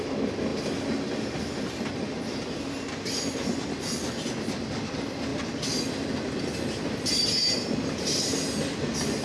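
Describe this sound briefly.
Norfolk Southern freight train's loaded flatcars rolling past on the rails: a steady rumble of steel wheels on track. Short high wheel squeals come a few times.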